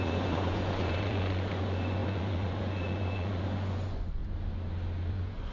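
Kubota compact track loader's diesel engine running with a steady low drone, and a reversing alarm beeping about once a second for the first few seconds. The sound changes about four seconds in, and the low drone drops out near the end.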